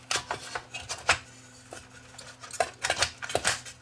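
Sheet-metal shielding cover being set and pressed into an amplifier chassis: irregular metallic clicks and knocks, with a quick cluster of them in the second half.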